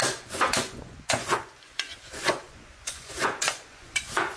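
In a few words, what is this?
rooster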